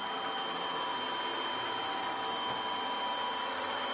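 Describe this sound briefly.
Home-built CNC plasma table running, with the torch gantry travelling over the steel sheet to its first pierce point before the arc is lit: a steady machine hum with a high whine.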